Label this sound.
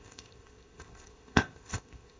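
phone parts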